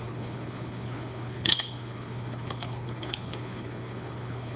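Wrench clinking against the nuts and studs of a homemade rear main seal press as the nuts are turned in half turns, pressing the rear main seal evenly onto a John Deere 4045 crankshaft. One sharp metal clink about one and a half seconds in is the loudest, followed by a few lighter ticks, over a steady low hum.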